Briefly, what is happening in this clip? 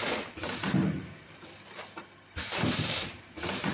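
Automatic linear 4-head snack pouch packing machine running through its cycle.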